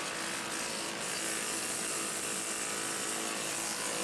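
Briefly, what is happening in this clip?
Corded electric pet clippers running steadily as they are drawn through the fur on a Brittany spaniel's neck.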